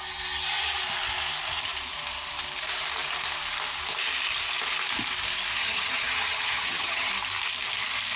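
Pieces of hilsa fish sizzling in hot mustard oil in a non-stick pan, with scattered pops. The sizzle starts suddenly as the fish goes into the oil and grows louder about four seconds in.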